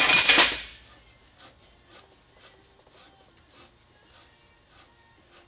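A single loud metal clank with brief ringing, about a third of half a second in, as steel parts of a hydraulic cylinder and its pulling fixture knock together. After it come only faint small clicks.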